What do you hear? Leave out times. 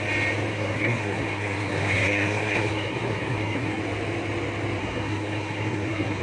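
Dump truck diesel engines idling steadily.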